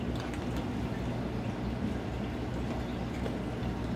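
Steady watery trickle and hum from an aquarium's filter, with a few faint clicks as the nested cookset is handled in its bag.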